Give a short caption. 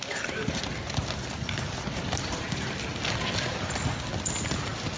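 Many wrestling shoes stepping, shuffling and scuffing on foam wrestling mats in a quick, irregular patter as several pairs of young wrestlers push, pull and move each other around in stance.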